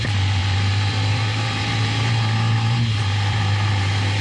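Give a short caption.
Motorcycle engine running under way, its low note stepping in pitch a few times with gear changes and throttle, over heavy wind rush on the microphone.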